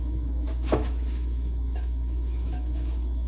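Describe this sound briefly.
Plastic cling film being pressed and smoothed by hand onto soft filling in a glass dish: faint crinkling and light ticks.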